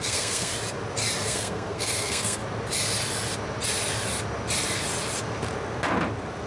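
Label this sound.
aerosol spray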